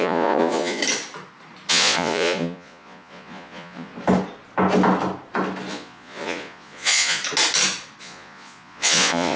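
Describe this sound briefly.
Turned wooden stair spindles knocked and pushed into the grooved handrail and base rail while being dry-fitted: a series of irregular wooden knocks and scraping thuds.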